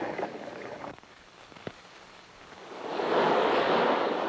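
A rushing, surf-like noise on an old film soundtrack swells up about three seconds in and slowly dies away, after a quieter stretch of hiss with a single faint click.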